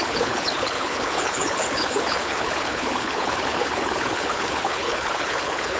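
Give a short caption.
Shallow stream running over rocks, a steady rushing babble of water.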